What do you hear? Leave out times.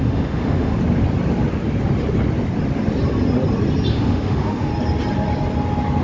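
Busy street traffic: a steady low rumble of vehicle engines and tyres close by.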